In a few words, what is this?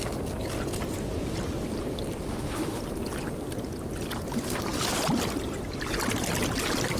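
underwater ambience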